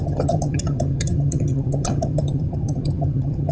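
Typing on a computer keyboard: quick, irregular keystrokes clicking several times a second, quietly.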